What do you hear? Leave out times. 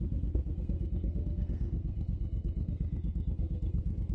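Motorcycle engine idling with a steady, even pulse.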